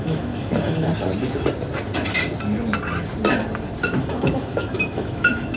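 A metal spoon clinking against a ceramic bowl during eating: a few light, separate clinks, each ringing briefly, over a low background murmur.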